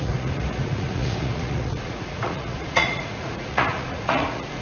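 Utensils clinking against dishes as someone eats: four sharp clinks in the second half, one with a short metallic ring, over a steady low hum of room noise.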